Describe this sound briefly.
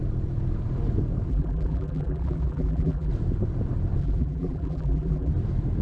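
Lake Renegade LA-250 amphibian's six-cylinder engine and pusher propeller running at a steady drone, heard inside the cabin while the hull runs across the water, with a rush of wind and water along the hull.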